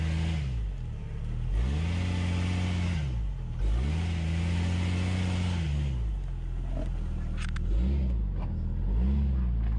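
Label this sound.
jeep engine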